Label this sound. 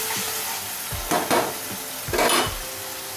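frying pan stirring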